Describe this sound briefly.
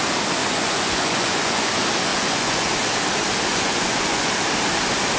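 Waterfall pouring steadily, a constant rush of falling water with no change in level.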